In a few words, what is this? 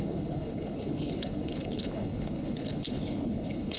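zipline gear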